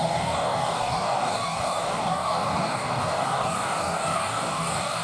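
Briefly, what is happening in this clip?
The two Pratt & Whitney Canada PW127 turboprop engines and propellers of an ATR 42-600 running at taxi power as the airliner rolls past.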